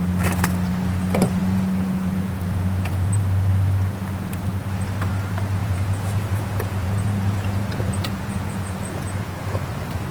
Valici, Rjecina river, frozen river
Ice melting and cracking on frozen Rjecina river by natural way - triggered by Winter Sun at noon.